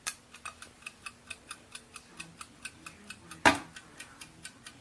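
Mechanical wind-up kitchen timer ticking faintly and evenly, about four ticks a second, as it counts down after being set. A single louder knock comes about three and a half seconds in.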